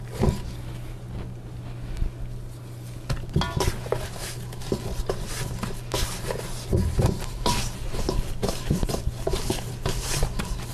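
Kitchen-counter handling noises: irregular taps, clicks and rustles of hands working with bread dough, more frequent near the end, over a steady low hum.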